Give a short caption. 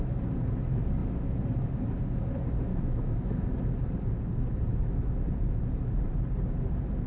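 Steady low rumble of a car cruising at highway speed, heard from inside the cabin: engine and tyre-on-road noise.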